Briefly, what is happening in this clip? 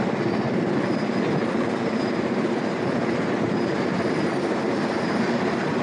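Helicopter's rotor and engine running steadily, a dense unbroken sound with a faint high steady tone above it.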